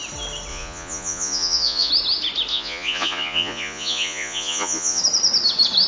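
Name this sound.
bird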